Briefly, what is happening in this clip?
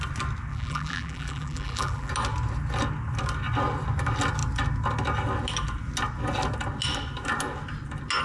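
Hand socket ratchet clicking in short irregular runs as the bolts of a new clutch pressure plate are run down and snugged on a tractor flywheel.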